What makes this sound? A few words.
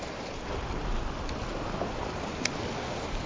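surf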